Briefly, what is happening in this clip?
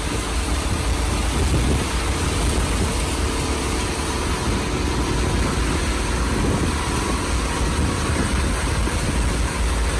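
Steady low rumble of a boat's engine, with wind buffeting the microphone.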